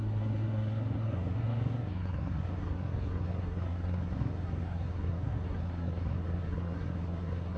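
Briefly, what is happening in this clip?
Harley-Davidson Street Bob 114's Milwaukee-Eight 114 V-twin running steadily on a ride, the exhaust loud and constant.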